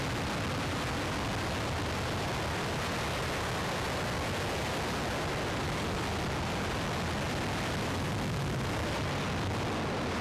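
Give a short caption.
RS-25 liquid-hydrogen/liquid-oxygen rocket engine, a former space shuttle main engine, firing steadily during a ground test: a loud, even rushing noise that holds level throughout.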